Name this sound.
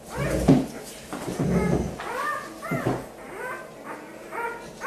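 puppy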